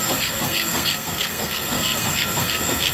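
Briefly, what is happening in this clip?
Laser engraver working, its head moving in rapid back-and-forth strokes while it engraves lettering into a wooden spoon. A steady hiss runs throughout, with fast, even pulsing from the head's movement and a few steady whining tones.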